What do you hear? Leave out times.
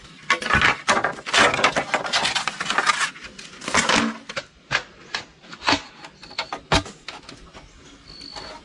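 Irregular knocks, clacks and cracks of hand work with hard objects, with short stretches of scraping and rustling in between.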